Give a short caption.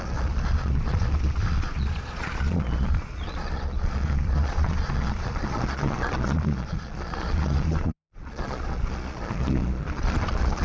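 Canyon Strive enduro mountain bike running fast down a rough dirt forest trail, heard from a rider-mounted camera: wind rushing over the microphone with the tyres and bike rattling over roots and bumps.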